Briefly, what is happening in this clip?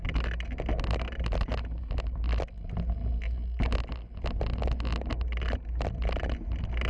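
A YT Capra 27.5 mountain bike descending a rough dirt downhill trail, heard from a GoPro mounted on the bike: constant wind rumble on the microphone, tyres rolling and skidding over dirt and rocks, and frequent rattles and knocks from the chain and frame over bumps.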